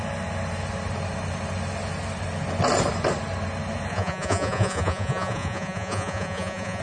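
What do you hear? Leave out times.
Komatsu hydraulic excavator's diesel engine running steadily while it digs.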